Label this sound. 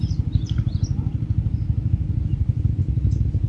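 bird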